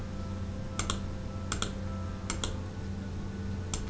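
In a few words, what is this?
computer mouse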